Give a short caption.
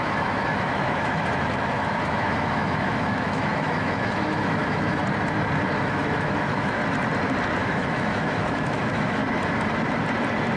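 HO scale model double-stack container train running steadily past, its wheels rolling on the track with an even rumble.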